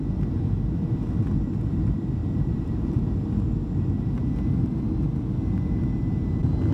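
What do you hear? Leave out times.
Boeing 737-300's CFM56 turbofan engines heard from inside the cabin during the landing approach: a steady deep rumble of engine and airflow noise with a thin whine above it that drifts slightly in pitch.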